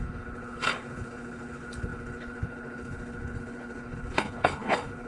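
A steady machine hum from a motor running in the room, with a few sharp clicks and knocks as water is drunk from a glass mug. The loudest knocks come in a cluster near the end.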